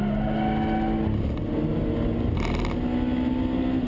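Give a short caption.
Honda S2000 AP1's 2.0-litre four-cylinder engine under hard acceleration on track, heard from inside the cabin, its pitch climbing through each gear and dropping back at the shifts, several times over.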